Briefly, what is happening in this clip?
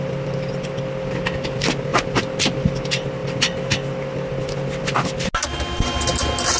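Chrome wire shelving being assembled.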